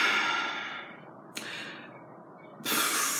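A woman breathing audibly without words: three breaths, the first the longest and fading out, a short one in the middle, and another just before she speaks again.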